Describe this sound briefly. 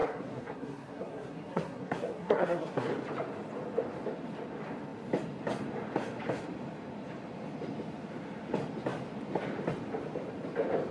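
A long-rail work train, flatcars loaded with long welded rails behind an EF65 electric locomotive, rolling through the station, its wheels clacking over rail joints with irregular knocks and clanks over a steady rumble.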